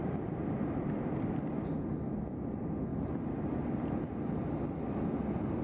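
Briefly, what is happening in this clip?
Jet airliner cabin noise during the climb after takeoff: the engines and rushing air make a loud, steady roar inside the cabin.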